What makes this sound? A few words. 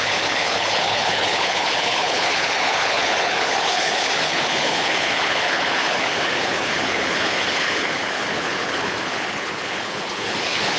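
horn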